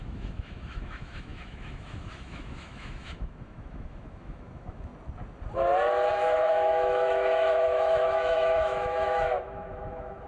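C11 steam locomotive sounding one long, steady whistle blast of about four seconds, starting about five and a half seconds in, with its lower tones lingering briefly after. Before the whistle comes the locomotive's rhythmic exhaust chuffing, with wind rumbling on the microphone.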